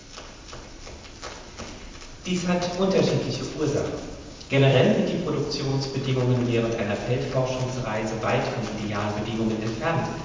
berlin hau3 - phonograph
theater play about old ethnographic phonograph recordings
(amazonas - eine phonographische anstrengung)
Berlin, Germany, 11 December 2009, 20:30